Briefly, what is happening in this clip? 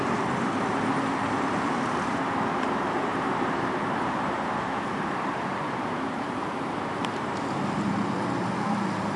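Steady road traffic noise from passing cars.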